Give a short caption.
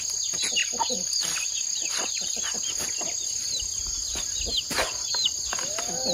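Chickens clucking and calling over a steady high-pitched background hum, with scattered sharp taps and knocks.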